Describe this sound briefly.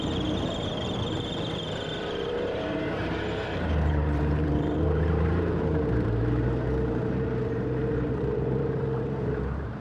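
Tank engine running as a tracked tank moves.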